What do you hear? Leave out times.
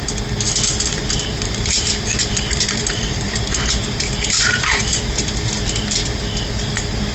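Scattered light clicks and taps of hands handling and turning an opened metal sardine tin.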